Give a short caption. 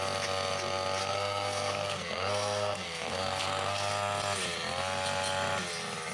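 Backpack brushcutter engine running at high revs with a bladed cutter.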